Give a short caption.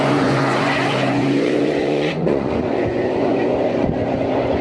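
Mitsubishi Lancer Evolution X rally car's engine accelerating hard, its pitch climbing steadily.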